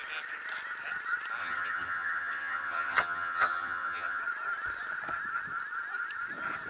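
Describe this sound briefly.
A steady, high-pitched, wavering buzz.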